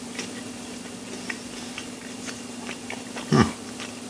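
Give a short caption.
A person chewing food close to the microphone: soft scattered mouth clicks and crunches over a steady low hum.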